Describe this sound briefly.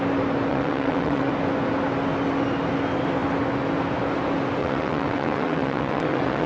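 Steady car assembly plant floor noise: a continuous rushing din with a constant low hum underneath, unchanging throughout.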